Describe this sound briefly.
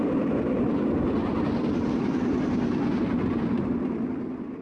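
Bamboo train (norry) running along the rails: a loud, steady rattle of its steel wheel sets on the track, pushed by its small engine.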